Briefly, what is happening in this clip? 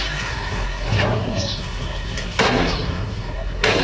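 Small crawler bulldozer's diesel engine running with a steady low rumble while it pushes dirt.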